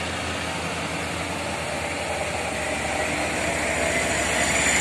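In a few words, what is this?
truck engine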